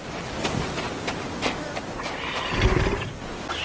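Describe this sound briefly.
Sound-designed Tyrannosaurus rex vocalizations.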